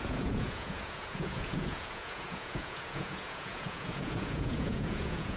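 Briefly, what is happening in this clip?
Steady rain falling.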